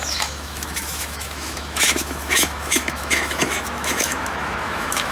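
Hands handling and twisting a plastic float thermometer: scattered light clicks and rubbing of hard plastic, with a few sharper clicks.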